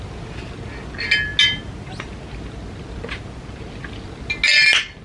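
Glass jar clinking lightly: two ringing clinks about a second in, a few faint ticks, then a louder cluster of clinks and a knock near the end.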